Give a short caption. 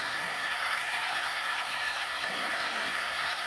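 HO scale model diesel locomotives running along the track, their motors, gears and wheels making a steady mechanical whir.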